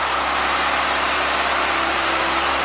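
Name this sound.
motorcycle engine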